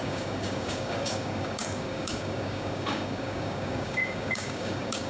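Relays on a breadboard test circuit clicking as they switch, in two pairs of sharp clicks about half a second apart, over a faint steady hum.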